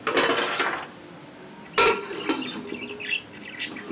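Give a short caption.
Metal cookware clattering: an aluminium lid set onto a cooking pot and a metal ladle knocking on it, in a few sharp clanks with a short ring.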